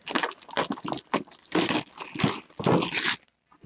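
Packaging of a small cardboard collectible box being torn open by hand: a string of short crinkling, tearing rustles, the longest near the end.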